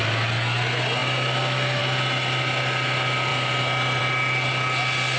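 Suzuki Cultus EFI three-cylinder petrol engine running steadily at raised revs to warm up, with a thin steady whine over the engine note. The engine is being brought to temperature before its idle speed is set, after the throttle body and idle speed control valve were cleaned.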